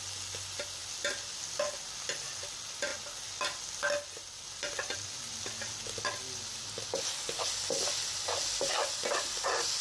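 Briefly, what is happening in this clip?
Fish, tomato and garlic sizzling steadily in a frying pan while a spoon stirs them, scraping and clicking against the pan many times.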